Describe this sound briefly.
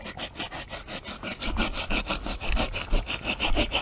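Hand pruning saw cutting through a hazel stem in quick, even back-and-forth strokes.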